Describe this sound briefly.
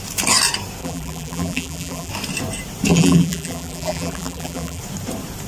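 Fried gram-flour pakoras being put one by one into a bowl of sour spiced water (khatta): a few quiet, scattered soft knocks and plops.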